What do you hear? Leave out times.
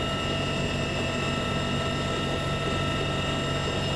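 Steady engine and rotor noise inside the cabin of a heavy transport helicopter in flight, with several constant high whining tones over the drone.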